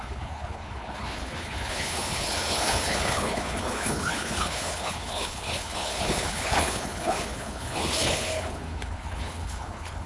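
TLR Typhon 1/8-scale buggy running on 3S, its electric motor whine and tyre noise swelling and fading as it drives about and passes. There are a few sharp clicks in the second half.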